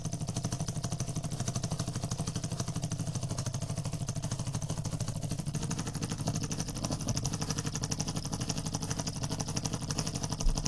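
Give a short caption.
3D-printed single-cylinder solenoid engine running: the solenoid plunger pulling the crank round in a rapid, steady clatter, held against a box so its body resonates.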